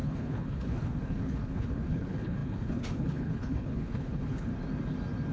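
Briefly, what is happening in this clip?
Airbus A380 cabin noise in flight, heard from a window seat over the wing: a steady, loud rumble of the jet engines and airflow, with a faint steady whine and a few light clicks.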